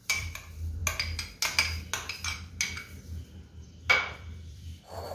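Metal spoon clinking and scraping against glass bowls while chopped carrot is scooped out of a small bowl into mashed potato: a run of quick irregular clicks, with a sharper knock about four seconds in and a short scrape near the end.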